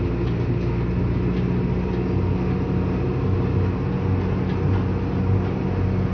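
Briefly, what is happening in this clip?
Diesel engine of a yellow construction machine running steadily as it drives, heard from inside its cab. A steady low drone.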